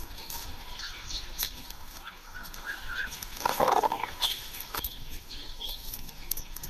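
Birds calling, with wavering whistled notes and a loud, harsh squawk about three and a half seconds in, like a chicken.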